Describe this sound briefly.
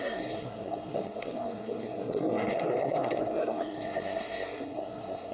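Scuba regulator breathing.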